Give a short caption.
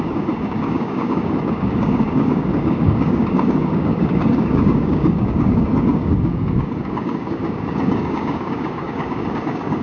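Korail Line 4 electric multiple unit running past on the track.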